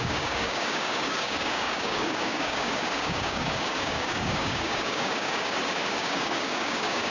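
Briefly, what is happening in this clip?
Waterfall: falling water rushing steadily and evenly, loud and unbroken.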